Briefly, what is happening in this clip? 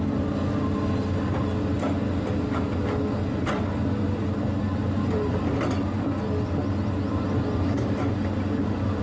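Hitachi Zaxis 210-5G hydraulic excavator's diesel engine running steadily under load as the machine digs in mud.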